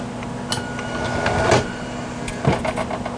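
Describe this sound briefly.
A model shed's motorised sectional door, driven by a small motor under processor control, whines in two short spells as it moves down.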